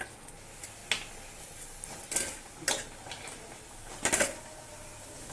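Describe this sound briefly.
Perforated steel skimmer clinking against an iron kadai and a steel plate, about seven scattered taps, over the steady sizzle of lentil vadas deep-frying in oil.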